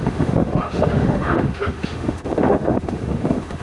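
Wind buffeting the microphone over a low rumble on a moving boat, with indistinct voices.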